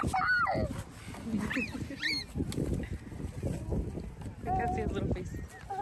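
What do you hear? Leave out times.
Small children's wordless voices, babbling and calling out in short bursts, with farm-animal calls mixed in.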